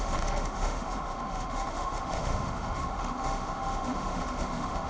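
Steady wind and road noise from a bicycle rolling at speed, heard as a constant low rumble with a steady hum on top as it reaches the action camera's microphone.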